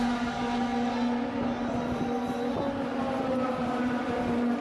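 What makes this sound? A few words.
race car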